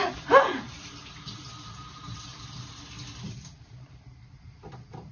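Kitchen tap running into the sink, shut off abruptly about three and a half seconds in. Near the start, two short, loud vocal cries sound over the water.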